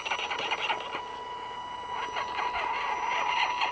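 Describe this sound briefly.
The 35-turn brushed electric motor and gear drivetrain of a 1/10-scale RC crawler whining, rising and falling in pitch with the throttle, over a steady thin high tone.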